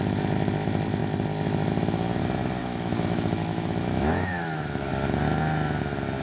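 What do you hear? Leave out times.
Firman FFP15 floating pump's air-cooled two-stroke engine running steadily at a high, buzzing speed.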